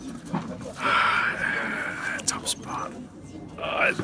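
A man's breathy laugh: a long airy exhale about a second in, followed by a few short clicks and breaths.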